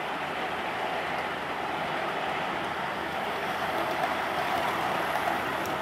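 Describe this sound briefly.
Hornby Class 60 OO gauge model locomotive, with a five-pole central can motor, hauling a train of container wagons on the track: a faint, steady rolling and motor hum that grows gradually louder as the train approaches.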